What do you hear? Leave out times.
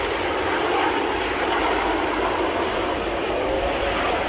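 Jet engines of a wide-body twin-jet airliner running at high power as it rolls down the runway.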